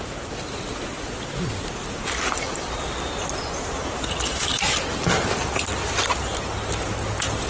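Split firewood pieces being stacked on a campfire: scattered light wooden knocks and clatters, the loudest two a little past halfway.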